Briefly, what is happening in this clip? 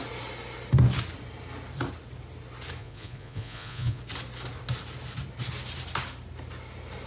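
Plastic shrink wrap on a vinyl LP sleeve being slit with a blade and handled, crinkling and tearing, with irregular sharp clicks and taps of the sleeve and tool against the tabletop.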